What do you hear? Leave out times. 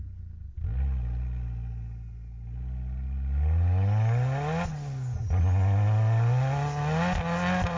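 Mitsubishi Lancer Evolution X's turbocharged 2.0-litre four-cylinder engine, tuned to about 500 hp, accelerating hard in the lower gears: its pitch climbs and drops back again and again at gear changes and lifts.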